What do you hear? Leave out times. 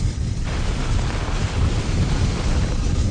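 Wind buffeting the microphone of a helmet camera, with the hiss and scrape of sled runners over packed snow during a fast toboggan run.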